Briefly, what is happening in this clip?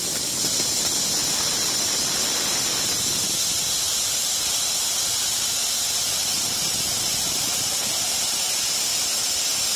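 X2 CNC mini mill running an end mill through MDF: a steady, loud high hiss with a high-pitched whine from the spindle and cutter.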